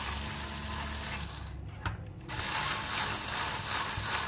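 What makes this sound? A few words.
electric screwdriver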